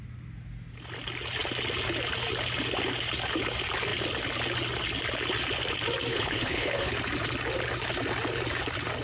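Fountain water showering down and splashing steadily into a shallow pool. It starts suddenly about a second in and cuts off just before the end.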